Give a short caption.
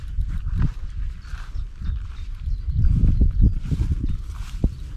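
Carp rod and big-pit reel being handled: irregular clicking from the reel under heavy rumble and rustle against a body-worn camera's microphone.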